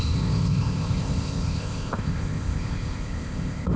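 Car cabin noise while driving: a steady low road and engine rumble, with a sharp click near the end.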